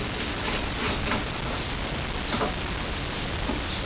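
A few faint clicks and light metal taps from hands working at a pillar drill's chuck, fitting the bolt-mounted rubber bung, over a low steady hiss; the drill motor is not running.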